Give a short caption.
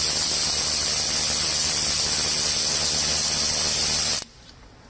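Snap-on cordless power ratchet running, spinning out the intake manifold bolts: a short burst.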